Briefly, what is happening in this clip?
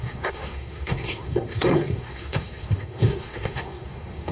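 Handling of a small plastic pneumatic filter-regulator and its push-in tube fittings: irregular clicks, taps and knocks of plastic parts.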